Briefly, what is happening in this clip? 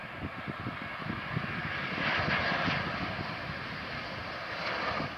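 Airbus A320neo (A320-271N) jet airliner landing.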